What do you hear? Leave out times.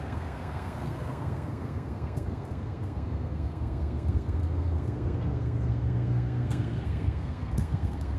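City street traffic: a steady low rumble of passing cars.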